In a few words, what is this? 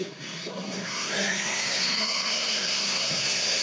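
power tool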